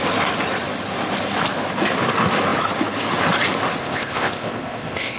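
Two Bichon Frise dogs play-fighting on a vinyl bean bag chair: scuffling and rustling on the cover, with growls.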